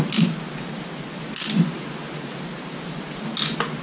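Hand-held meat injector being worked into a raw turkey to force stock into the meat: three short, sharp noises, near the start, about one and a half seconds in, and about three and a half seconds in.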